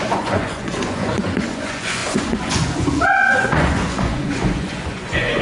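Handling noise of a stage microphone being taken off its stand through the PA: a series of sharp knocks and thumps, with a short pitched sound about two and a half seconds in, in a large hall with low voices in the room.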